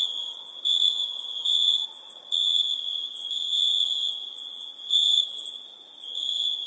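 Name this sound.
cricket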